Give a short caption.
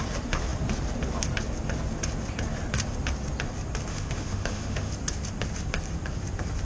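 Trials unicycle hopping in place on brick paving.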